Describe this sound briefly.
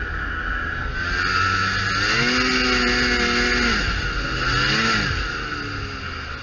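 Ski-Doo Expedition Sport 550F snowmobile's fan-cooled two-stroke twin running while riding.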